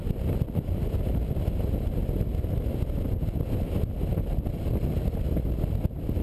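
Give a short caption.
Touring motorcycle cruising at road speed: steady low rumble of engine, tyres and wind buffeting the bike-mounted microphone.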